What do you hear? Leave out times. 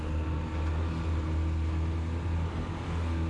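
A small aluminium boat's outboard motor running at a steady speed.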